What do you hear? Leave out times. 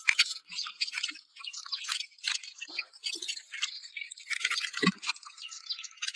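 Hand woodworking sounds: irregular short scratchy strokes of wood being rubbed and scraped.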